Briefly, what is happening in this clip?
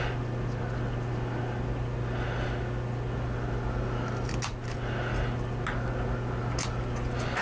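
Scattered sharp clicks and taps from small hand tools and a metal atomizer being handled over a wooden table.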